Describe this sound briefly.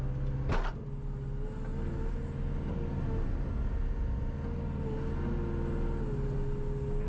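Skid steer's diesel engine running under load while it pushes snow, with a steady whine that steps up and down in pitch as the machine works. A few sharp knocks from the snow pusher come through along the way.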